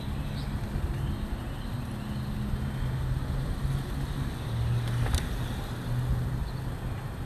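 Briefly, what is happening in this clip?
Wind and road rumble on the camera of a moving bicycle, with a low hum that shifts in pitch and faint bird chirps.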